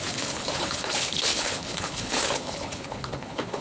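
Plastic shrink-wrap crinkling and cardboard rustling as 2018 Topps Tier One baseball card boxes are unwrapped and handled, with scattered small clicks and taps, busiest about two and a half seconds in.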